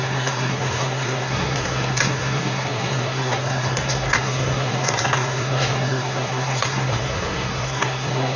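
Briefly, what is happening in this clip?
Scattered light clicks and taps of a VW Beetle's metal reverse-light housing and bulb holder being handled.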